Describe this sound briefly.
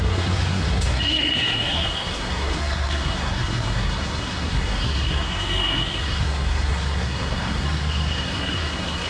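Heavy rain falling steadily, with a low rumble underneath for the first two-thirds and a few brief high chirps.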